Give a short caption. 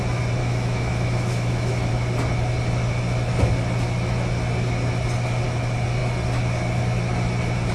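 Commercial front-loading washing machines running in a laundromat: a steady low hum with a faint high whine over it and a few light clicks.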